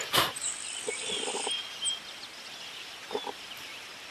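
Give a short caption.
Forest-floor handling sounds while porcini mushrooms are picked.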